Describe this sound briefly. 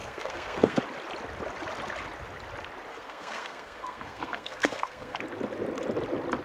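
River water splashing and lapping against a drifting raft, with a few sharp knocks.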